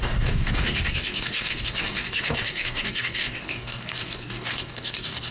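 Flat-blade screwdriver scraping around the edge of a hole in a galvanized steel door jamb, in rapid, rough strokes, trimming the hole to size for the deadbolt's bolt.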